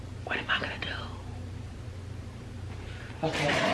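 A woman's breathy, whispered vocal sounds: a short sound falling in pitch about half a second in, then a loud breathy burst near the end, over a steady low room hum.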